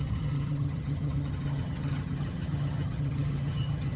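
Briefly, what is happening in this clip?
Off-road vehicle's engine running low and steady as it crawls over rocks.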